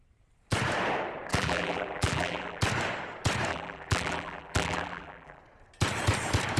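SDS Imports Lynx 12 semi-automatic 12-gauge AK-pattern shotgun firing: seven loud shots at a steady pace about two-thirds of a second apart, then a rapid string of quick shots about five and a half seconds in as the magazine is emptied.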